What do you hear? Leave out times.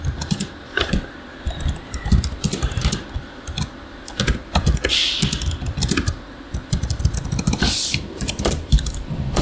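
Typing on a membrane computer keyboard.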